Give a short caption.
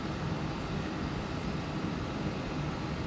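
Steady background noise, a low rumble with an even hiss above it.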